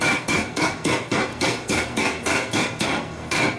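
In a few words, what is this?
hammer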